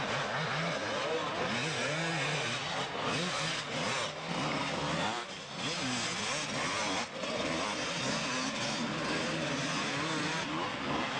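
250cc two-stroke motocross bikes racing, several engines revving up and down over one another as riders accelerate and back off, with two brief dips in the noise about five and seven seconds in.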